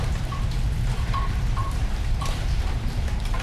Berlin Bürknerstr., backyard window - distant thunder, light rain
distant thunder and light rain on a warm late summer night
(SD702, MKH802)